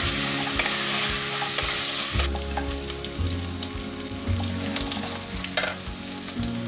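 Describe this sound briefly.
Meat and chopped tomatoes sizzling as they fry in a pot, stirred with a wooden spoon.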